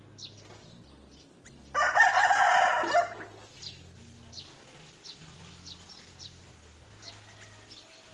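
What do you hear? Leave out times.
Short high chirps repeating throughout over a low rumble, from yellow-vented bulbul nestlings begging in the nest.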